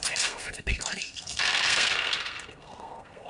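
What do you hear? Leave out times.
A handful of small plastic dice rattling and clattering as they are rolled.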